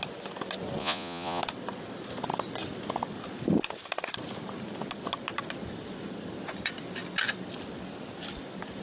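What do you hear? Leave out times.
Cleaver chopping a fish and prahok mixture on a round wooden chopping block: irregular sharp knocks, sometimes several in quick succession, over a steady background hiss.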